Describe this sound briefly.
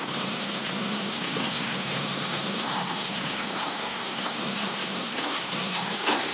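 Breaded tofu pieces deep-frying in hot oil in a wok: a steady sizzle with small crackles, which starts sharply as the first piece goes into the oil.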